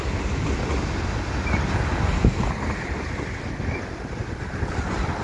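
Slow freight train of tank cars rolling past, a steady rumble of steel wheels on the rails mixed with wind buffeting the microphone; a single knock about two and a half seconds in.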